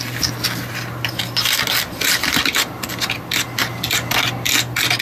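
Small plastic spoon stirring Kracie Popin' Cookin' blueberry gummy mix, powder with a scoop of water, in a plastic tray. It makes a faint gritty, crunchy scraping in short, irregular strokes: undissolved sugary powder grinding against the plastic.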